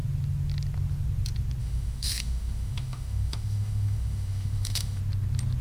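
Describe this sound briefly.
Small clicks and a short scrape of a hand screwdriver turning a screw and tapping against a Harley-Davidson Shovelhead's aluminium engine case, over a steady low hum.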